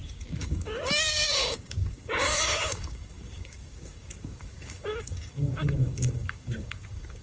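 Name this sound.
cat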